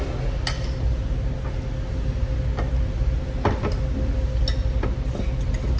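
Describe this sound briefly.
Stainless steel chopsticks clicking and clinking against ceramic bowls and plates during a meal: a scattered handful of short separate clinks.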